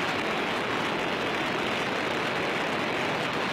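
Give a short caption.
Motorized drift trike's small engine running, loud and steady throughout.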